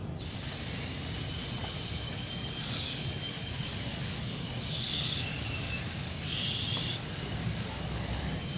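A dog breathing: three short, breathy huffs a second or two apart, over a steady low hum.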